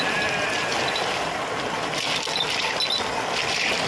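Swimmers splashing in a river pool, a run of quick splashes from about two seconds in. A faint drawn-out animal call near the start.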